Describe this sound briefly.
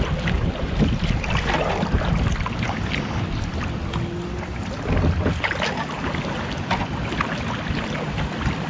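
Water splashing and trickling against a kayak's hull as it moves down a shallow river, with irregular short splashes over a steady low rumble.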